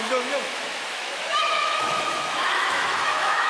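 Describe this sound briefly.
Indoor volleyball rally: the ball being struck and hitting the hard court with sharp slaps and thuds at irregular moments, over constant shouting and calling from players and spectators in a reverberant hall.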